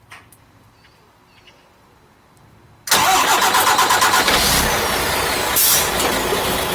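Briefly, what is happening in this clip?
A few faint clicks and knocks.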